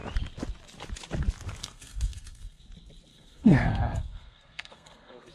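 Irregular knocks and rustles from handling a rod, spinning reel and a freshly hooked fish as it is brought in by hand. About halfway through, a man gives one loud exclamation that slides down in pitch.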